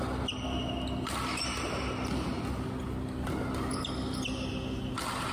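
Badminton rackets hitting a shuttlecock during a rally: three sharp strikes, two close together about half a second in and one near the end, with a few fainter taps between. A steady low hum runs underneath.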